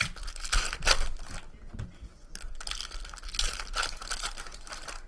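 Foil wrappers of Topps Chrome baseball card packs being torn open and crinkled by hand: irregular crackling and tearing, loudest about a second in.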